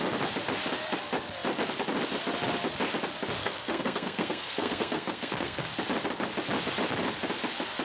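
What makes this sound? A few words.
fireworks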